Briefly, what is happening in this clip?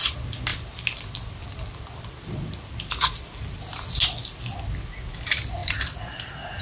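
Slime being squeezed out of a plastic piping bag into a bowl: faint, irregular sticky clicks and crackles.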